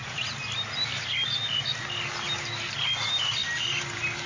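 Small birds chirping in short, scattered calls over a faint steady outdoor background, with a low steady note held for about a second, twice.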